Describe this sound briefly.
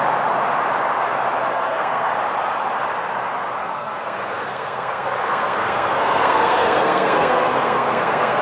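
Road traffic heard from the roadside: a continuous rush of tyre and engine noise from passing cars.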